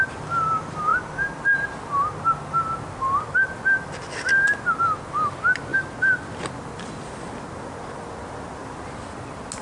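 A person whistling a tune, a run of short notes rising and falling for about six and a half seconds, then stopping. A few sharp clicks of gear being handled, one near the end.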